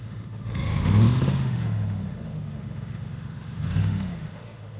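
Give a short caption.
Ford F-150 pickup's engine revving hard in repeated bursts, each rising and falling in pitch, as its tyres spin and throw mud through a deep muddy rut.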